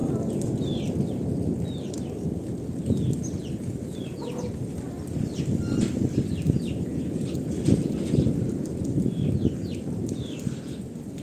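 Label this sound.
wind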